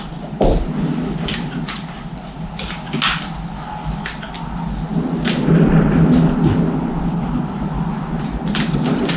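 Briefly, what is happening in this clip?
Small bonsai scissors snipping leaves off a lemon tree one at a time, leaving a bit of leaf stalk.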